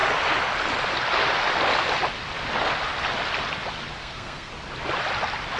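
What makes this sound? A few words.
ocean waves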